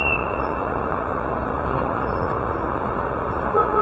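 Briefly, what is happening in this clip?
City street traffic noise.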